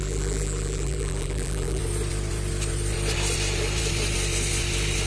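Hot air rework gun blowing steadily, a low hum with an even hiss that grows brighter about three seconds in, as it heats a shorted MOSFET on the motherboard to desolder it.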